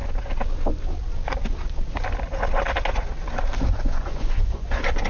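Small clicks, taps and scrapes of hands threading and turning a nut on a panel connector and handling a hard plastic toolbox panel, in short irregular bursts, busiest around the middle and near the end, over a low steady hum.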